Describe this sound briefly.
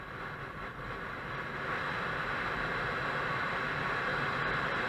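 Motorcycle riding along.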